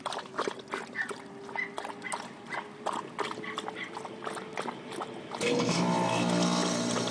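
Springer spaniel lapping water from a plastic tub: a quick run of wet slurping laps, about three a second. About five and a half seconds in, a louder steady droning sound joins in and carries on.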